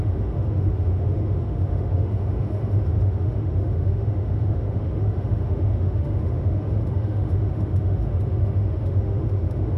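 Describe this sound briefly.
Steady cockpit noise inside a Bombardier Challenger 350 business jet on final approach: a constant low rumble of airflow and engines, with faint steady high-pitched tones above it.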